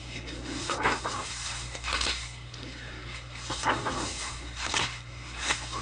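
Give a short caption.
Paper pages of a coloring book being turned and handled.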